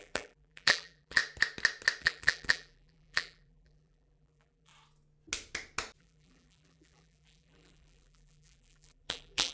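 Palms slapping and patting a freshly shaved bald scalp: a few sharp slaps, then a quick run of about seven pats, then scattered single pats with pauses between.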